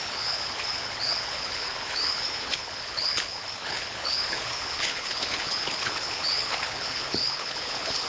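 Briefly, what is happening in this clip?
Forest stream rushing steadily.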